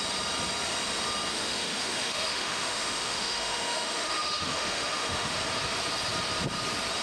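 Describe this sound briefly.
Jet airliner engines whining steadily over a continuous rushing roar.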